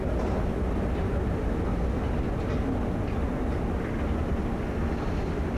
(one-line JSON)
{"title": "Khimki Sheremetyevo airport, Russia - Sheremetyevo airport part 2", "date": "2018-09-15 14:45:00", "description": "Continuation of the recording.", "latitude": "55.96", "longitude": "37.41", "altitude": "190", "timezone": "Europe/Moscow"}